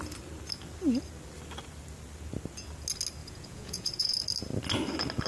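Aluminium baton-flashlight sections and battery holder being handled and screwed together: faint clicks and taps, then brief high-pitched metal scraping of the threads, busiest near the end.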